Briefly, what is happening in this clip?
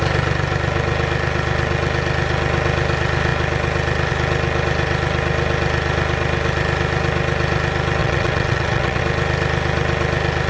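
Mahindra tractor's diesel engine running steadily while it pulls a pine log on a chain from its rear boom pole.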